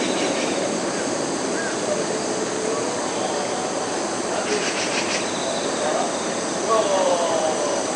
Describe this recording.
Daesung Buddhist Temple, monks practising scriptures, 대성사, 불경 연습